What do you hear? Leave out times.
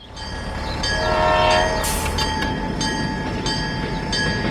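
Toy train running on its track.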